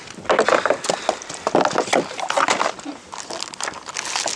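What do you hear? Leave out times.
Crinkly rustling and scattered sharp clicks of hands handling fishing line and a metal jig on a plastic kayak deck.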